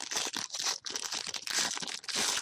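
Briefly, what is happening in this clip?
Foil trading-card pack wrapper being torn open and crinkled in the hands.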